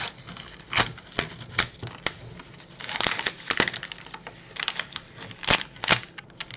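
Milka chocolate bar wrapper being opened by hand: the purple outer sleeve and white inner wrapper crinkle and rustle in a run of sharp crackles, densest about halfway through, with two loud crackles near the end.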